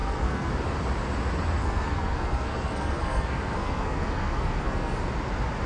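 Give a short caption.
Steady city road traffic noise, an even hum of many vehicles.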